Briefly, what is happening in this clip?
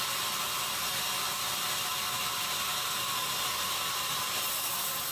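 Sawmill band saw blade cutting lengthwise through a teak log, a steady sawing noise with the mill machinery running.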